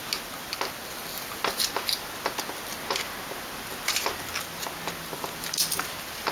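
Scattered small clicks and taps of plastic and metal: the heater-element wires being pressed into a 3D printer print head's plastic housing with the tip of a pair of pliers, the sharpest click about five and a half seconds in.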